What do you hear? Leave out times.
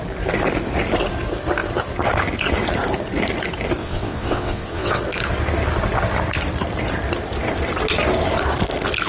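A person chewing food and eating rice by hand: scattered small wet mouth clicks and smacks, with fingers mixing into the rice.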